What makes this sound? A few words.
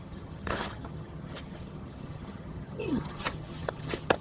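floor jack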